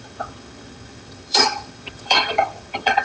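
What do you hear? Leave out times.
A pry bar clicking against a steel snap ring and the hex end of the track tensioning bolt as the ring is pushed down into its groove. About ten sharp, irregular clicks, each ringing briefly.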